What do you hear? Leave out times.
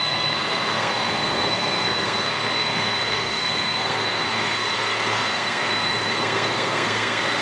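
Boeing 767-300ER's twin General Electric CF6-80C2 turbofans running at low taxi power as the airliner taxis close by.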